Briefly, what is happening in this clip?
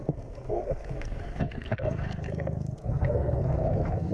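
Underwater sound picked up by a mask-mounted camera: a diver breathing from a hose-fed regulator.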